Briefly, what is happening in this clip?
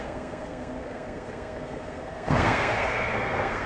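Sliding doors of an old 2000-series Seoul subway car closing.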